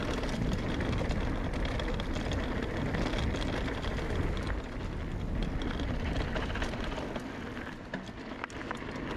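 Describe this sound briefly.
Mountain bike descending a dirt and gravel trail: a steady rush of wind on the microphone with low rumble, and tyres crunching over loose dirt with small rattles and clicks from the bike.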